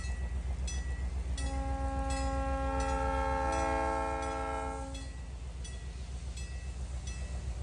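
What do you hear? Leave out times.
Approaching diesel locomotive sounding its multi-tone air horn in four blasts, long, long, short, long, the pattern sounded for a grade crossing, over the steady low rumble of its engine.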